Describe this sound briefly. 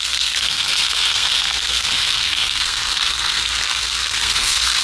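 Pork belly, onions and bamboo shoot strips sizzling in a hot nonstick frying pan while a wooden spatula stirs them.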